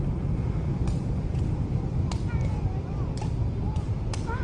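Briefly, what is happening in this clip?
A kicked shuttlecock passed back and forth in a rally.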